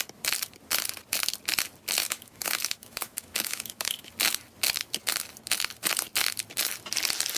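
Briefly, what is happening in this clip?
Hands squishing and pressing glossy slime, with irregular wet crackling pops that grow denser.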